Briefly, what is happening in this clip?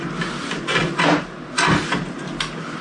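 Scattered short metallic clicks and knocks as a cut aluminium snowmobile tunnel is gripped and worked by hand with a clamp and locking pliers on it.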